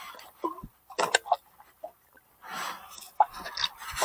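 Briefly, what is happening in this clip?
Scattered clicks, scrapes and rubbing from a jigging rod and conventional reel worked by hand.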